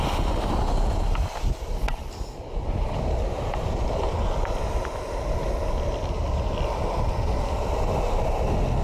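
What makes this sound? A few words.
wind noise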